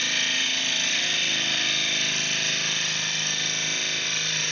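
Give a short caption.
Wood lathe running while a gouge cuts into the inside of a spinning sycamore bowl blank.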